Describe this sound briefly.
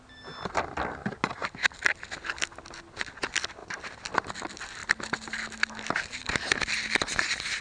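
Fingers handling a small 808 #16 keychain camera right over its built-in microphone.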